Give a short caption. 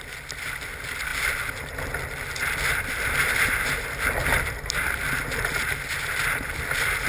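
Gusty snowstorm wind hitting the microphone, a rushing noise with a low rumble that swells and falls in gusts.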